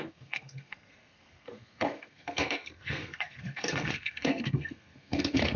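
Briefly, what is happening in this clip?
Handling noise of electrical wires and connectors being joined and moved on a tabletop: scattered clicks, knocks and rustles.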